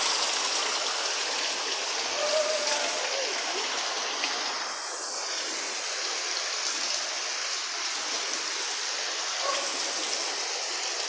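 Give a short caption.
Heavy rain pouring onto a flooded street, a dense steady hiss of drops striking standing water.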